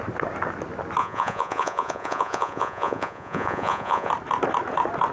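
Paintball marker firing rapid strings of shots, about five pops a second, in two strings with a brief pause a little after the middle.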